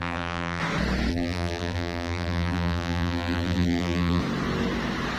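Highway traffic noise: tyres and engines on a busy multi-lane road. A heavy vehicle's deep engine rumble passes from about half a second in until about four and a half seconds in.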